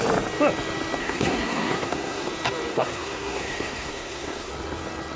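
Canister vacuum cleaner switched on and running steadily: a loud, even rush of air with a faint steady hum. A few short vocal noises sound over it.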